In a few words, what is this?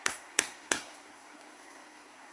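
hammer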